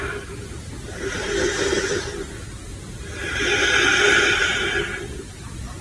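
A woman breathing audibly and slowly, two faint breaths: a shorter one about a second in and a longer one from about three to five seconds in.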